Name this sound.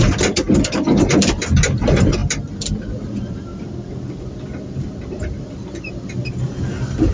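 vehicle rattle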